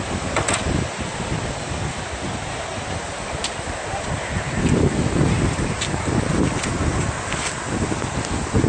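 Wind buffeting the microphone in uneven gusts, strongest about halfway through and near the end, with a few faint clicks.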